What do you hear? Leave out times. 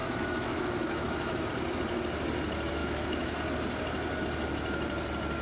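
Caterpillar D6D crawler bulldozer's six-cylinder diesel engine running hard under load.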